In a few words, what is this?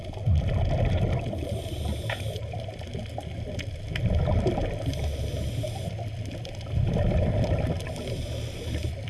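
underwater water noise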